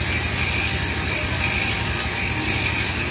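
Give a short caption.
Trek X-Caliber mountain bike's rear hub ratcheting as the wheel spins on a stand while the crank is turned by hand.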